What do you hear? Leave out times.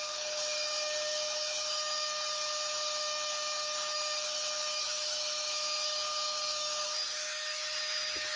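Compact trim router motor running with a steady high whine.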